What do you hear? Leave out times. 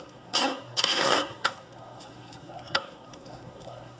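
Spoon stirring gravy in a clay pot, knocking and scraping against the pot's side.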